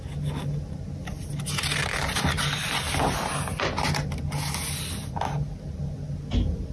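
A picture book's paper page turned by hand: a faint rustle of paper for a few seconds, with a sharp tap about three and a half seconds in.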